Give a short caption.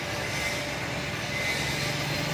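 Steady vehicle and traffic noise.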